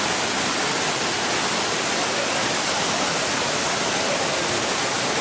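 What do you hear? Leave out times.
A tall waterfall and its white-water outflow heard up close: a loud, steady rush of falling water that doesn't let up.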